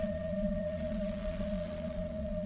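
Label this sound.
singing bowl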